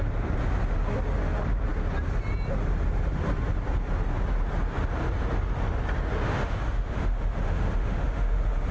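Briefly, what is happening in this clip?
Cabin noise of a skydiving plane: a steady engine drone with rushing wind.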